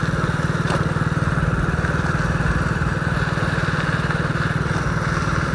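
Motorcycle engine running steadily while riding along a dirt track, a fast, even pulsing exhaust note with no change in speed.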